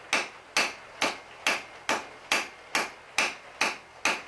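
Hand hammer striking a glowing 3/8-inch round steel bar on the edge of an anvil. The half-face blows come steadily at about two a second, each with a short metallic ring, drawing down a neck for a leaf's stem.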